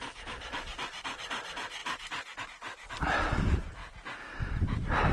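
Pheasant-hunting dog panting fast, winded from a retrieve through thick cover. There are two louder stretches of rough noise, one about three seconds in and one near the end.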